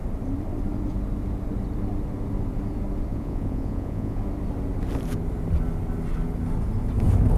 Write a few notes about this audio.
Young people are sitting on benches in a park in Yakutsk, the capital of the Sakha republic. The benches are around the Taloye lake, where there are lot of mosquitoes in the evening. The evening is hot and full of smoke. The young people are laughing, playing the guitar and talking. Talks by other visitors of the park can also be heard. These people may sound so careless if you take into account the current war situation. However, many young people over there seem to be anti-militaritstic, having to somehow live far away from Moscow and still be engaged in the political proceses.